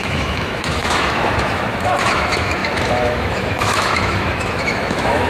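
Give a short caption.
Badminton rackets striking a shuttlecock in a doubles rally.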